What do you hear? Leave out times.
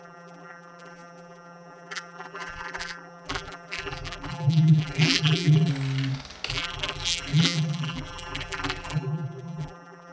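Typing on a computer keyboard: irregular runs of key clicks as a line of text is entered.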